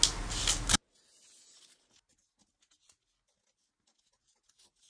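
Scissors snipping through pattern paper, a few short cuts for about a second; then the sound drops out to near silence.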